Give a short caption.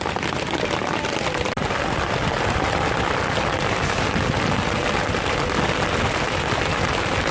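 Rain falling quite hard, a steady dense patter of drops.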